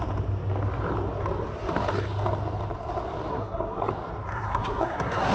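Skateboard wheels rolling over a concrete bowl: a steady rumble with a few short knocks, growing louder near the end as the board comes closer.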